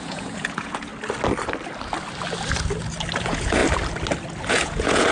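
Small waves lapping against the shore rocks, with scattered clicks and a few short rustles from fishing tackle being handled.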